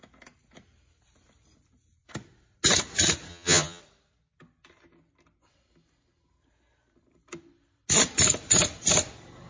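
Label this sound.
impact wrench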